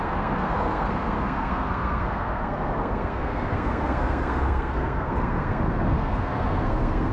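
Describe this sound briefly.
Road traffic noise from cars passing on the street alongside.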